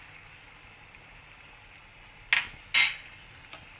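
Metal ladle and stainless steel lid clinking against a stainless steel soup pot: two sharp clinks about half a second apart, near the end, the second ringing briefly.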